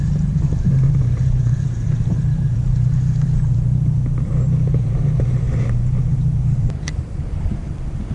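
Boat motor running with a steady low drone, dropping in level about seven seconds in, with a couple of sharp knocks near the end.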